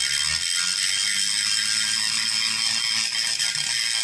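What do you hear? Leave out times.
High-speed rotary tool with a small burr grinding in the transfer passage of a Homelite XL922 chainsaw crankcase: a steady high whine over a grinding hiss.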